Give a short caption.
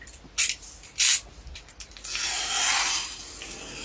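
Hands handling small objects: a few sharp clicks and taps.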